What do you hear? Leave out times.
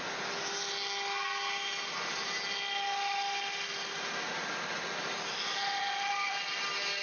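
HSD 9 kW spindle of a CNC router running at high speed with the cutter machining wood.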